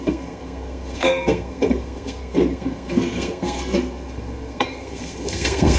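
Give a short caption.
Metal kitchen utensils clinking and knocking against vessels and kulfi moulds while cooled kulfi milk is filled into the moulds. There are scattered sharp knocks.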